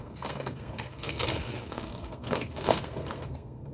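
Close crinkling and rustling of crinkly material in uneven bursts, loudest about one and a half seconds in and again just before three seconds, dying away about half a second before the end.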